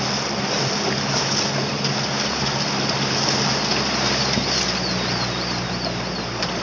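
Outboard motor running steadily as it drives an inflatable dinghy, with water rushing past the hull and wind on the microphone.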